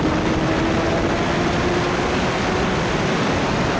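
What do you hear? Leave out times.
Kawasaki ZZR1400's inline-four engine pulling hard at very high speed.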